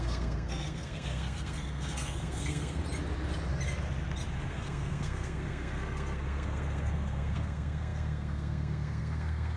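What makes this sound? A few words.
vehicle engine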